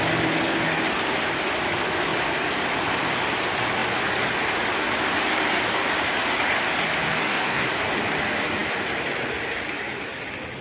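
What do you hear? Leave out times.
Lionel O-gauge F3 diesel locomotives and passenger cars running on three-rail track: a steady rumble of wheels on rail with a faint motor hum.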